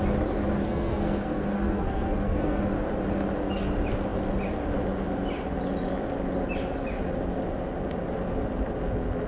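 Bicycle riding on a paved park path: wind buffeting the microphone and tyre rumble, with a steady low hum underneath.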